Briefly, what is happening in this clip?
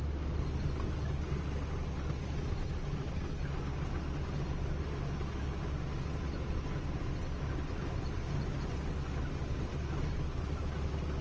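Tata 3118 truck's diesel engine running steadily at road speed, heard inside the cab, with heavy rain and road spray on the cab.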